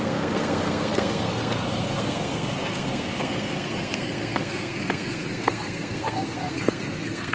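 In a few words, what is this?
street ambience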